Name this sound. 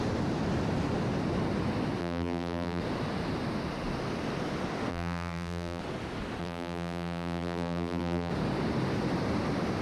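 ocean surf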